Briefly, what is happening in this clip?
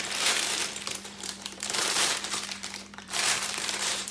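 Clear plastic bags of LEGO pieces crinkling and rustling as they are lifted out of the box and set down, in a string of bursts.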